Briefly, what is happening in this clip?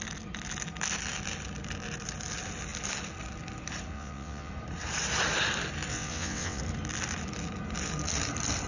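Dry grains of sella basmati rice rustling and pattering as a hand scoops them up and lets them pour back onto the pile, in several spells, over a steady low rumble.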